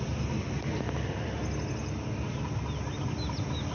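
Steady low rumble of a distant PHA-20 diesel-electric locomotive pulling a passenger train out of the station. A few short bird chirps come in the second half.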